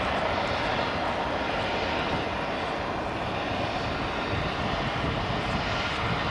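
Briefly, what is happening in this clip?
Airbus A321 airliner's two jet engines running as it taxis.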